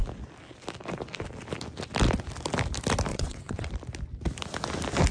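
Plastic packaging of a sheet set crinkling and rustling as it is handled, in irregular crackles, louder about two seconds in and again near the end.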